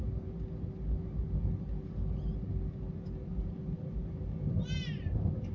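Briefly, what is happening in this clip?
Cabin noise of an Airbus A319 taxiing: a steady low rumble with a faint steady engine hum.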